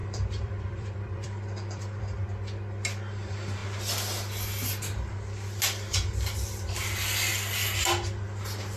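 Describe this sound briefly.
Handling noise from a metal DRO linear scale being held and slid against a milling machine's cast-iron column: scattered clicks and rubbing scrapes.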